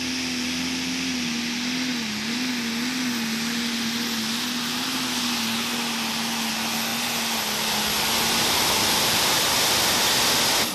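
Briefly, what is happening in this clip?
Turbocharged diesel pulling tractor at full throttle under load.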